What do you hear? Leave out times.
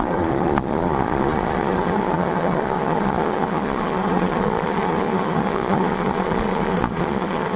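Ride-on backyard scale train running along its track.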